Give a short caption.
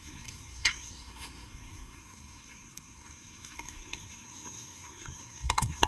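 Chopsticks scraping and tapping in a cast iron skillet while eating, with chewing.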